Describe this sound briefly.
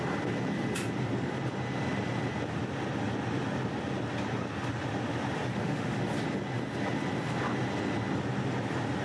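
Cabin noise inside a United Streetcar-built DC Streetcar light-rail car as it rides along street track.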